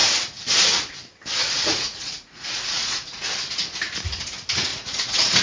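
A cat eating from a bowl, chewing in irregular bursts of noisy crunching.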